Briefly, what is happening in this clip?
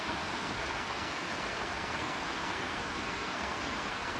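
Mountain stream cascading over rocks: a steady rush of running water.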